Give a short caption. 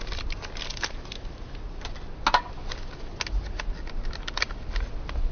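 Clicks and clinks of camp cooking gear being handled.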